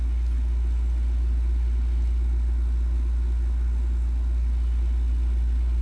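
A steady low hum, constant in level and pitch, with nothing else standing out.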